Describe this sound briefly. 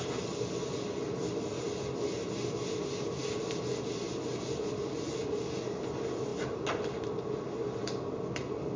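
A whiteboard eraser wiping across the board in repeated rubbing strokes, with a few sharp clicks, over a steady room hum.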